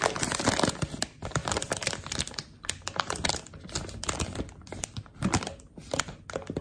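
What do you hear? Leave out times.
A foil-lined plastic snack bag crinkling as it is held and turned in the hands.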